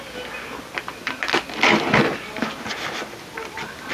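A utility knife cutting the tape on a cardboard shipping box, with scattered short scrapes, clicks and taps of blade and cardboard as the box is handled.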